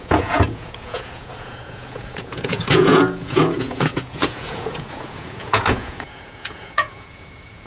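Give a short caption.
Light knocks, clicks and rustling of things being handled and set down in a small room.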